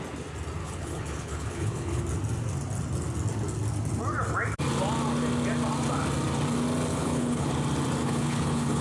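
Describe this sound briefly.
Drag-racing muscle car engines.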